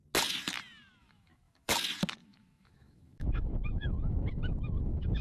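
Two rifle shots about a second and a half apart, the first trailing off in a falling whine. From about three and a half seconds in, loud, quick animal calls that rise and fall in pitch, over a heavy low rumble.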